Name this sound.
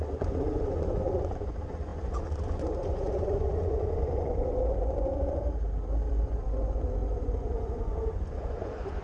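motorcycle engine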